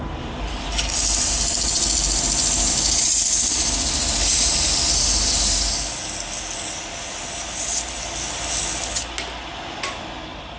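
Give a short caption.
An abrasive pad sanding a brass insert set in a wooden plate spinning on a woodturning lathe.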